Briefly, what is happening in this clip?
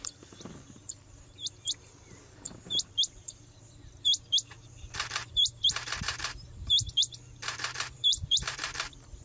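Male rain quail calling.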